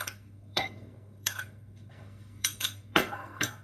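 Metal spoon clinking and scraping against glass bowls as curd is scooped from a small glass bowl into a glass mixing bowl of gram-flour batter: a handful of separate clinks at uneven intervals, the loudest about three seconds in.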